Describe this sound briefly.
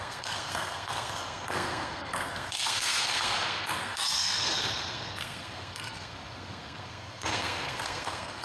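Table tennis ball being hit back and forth in rallies, sharp echoing clicks off the rackets and the table.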